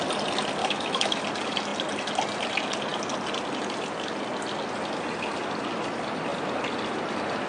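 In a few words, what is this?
water spout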